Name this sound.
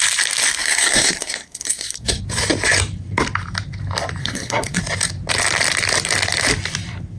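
plastic wrap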